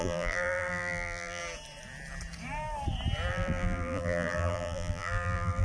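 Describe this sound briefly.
A flock of sheep bleating.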